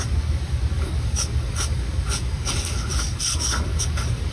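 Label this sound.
marker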